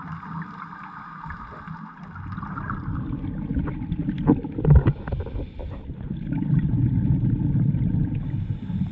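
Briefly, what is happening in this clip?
Muffled underwater sound picked up by a camera in a waterproof housing: divers' scuba regulators bubbling and hissing in long stretches.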